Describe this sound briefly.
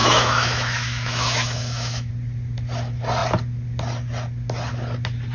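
Hands rubbing and scraping over the paper pages and cover of a book close to the microphone, in irregular strokes with a few sharper taps and brief pauses.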